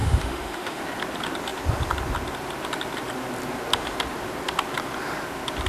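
Computer keyboard typing, faint: a string of irregular key clicks as a username and password are entered. Two low thumps come in the first couple of seconds.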